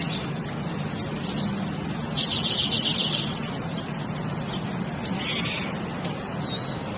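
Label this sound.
bird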